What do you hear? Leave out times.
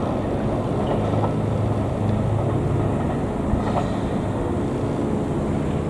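JR 211 series electric multiple unit train running on after pulling out of the station: a steady low rumble of motors and wheels on the rails, with a few faint clicks.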